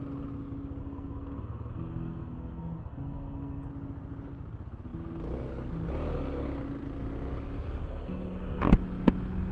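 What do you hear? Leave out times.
Motorcycle engine running while riding through city streets, its pitch stepping up and down with the throttle, over road and wind noise.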